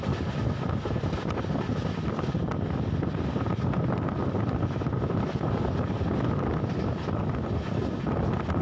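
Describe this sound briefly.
Steady running noise of a passenger train moving at speed, with wind rushing on the microphone.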